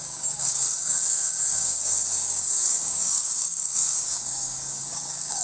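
Electric hand drill with a 10.5 mm bit boring into a Honda TMX 155's aluminium crankcase, drilling out a stripped cylinder stud hole so it can be tapped for a larger thread. The drill runs steadily, with a high hiss of the bit cutting metal.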